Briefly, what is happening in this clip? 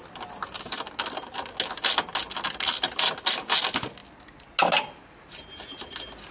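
Ratchet wrench with a 13 mm socket clicking in quick runs while nuts are undone.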